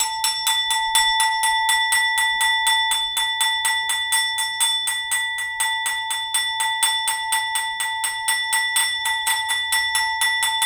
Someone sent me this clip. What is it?
Sound effects > Other
Glass applause 5
FR-AV2, Rode, clinging, applause, Tascam, indoor, wine-glass, individual, single, stemware, person, cling, solo-crowd, glass, NT5, XY